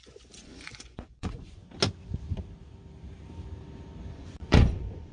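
Scattered clicks and knocks as a car door is opened and things are handled, then one heavy thump about four and a half seconds in as the car door is shut.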